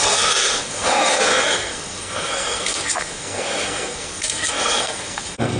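Close breathing and rustling of brush and clothing right at the microphone, in swelling noisy washes with a few sharp clicks. Near the end it cuts abruptly to a steady low hum.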